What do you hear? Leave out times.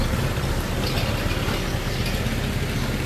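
Engine running steadily close by, a loud low rumble.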